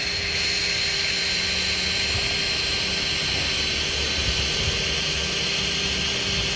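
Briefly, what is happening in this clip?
Power drill running steadily as it bores a hole into a masonry wall with a long masonry bit.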